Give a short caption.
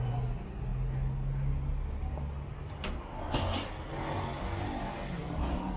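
City street traffic.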